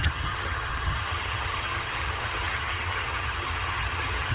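Waterfall rushing steadily, with a low rumble underneath and one sharp click just after the start.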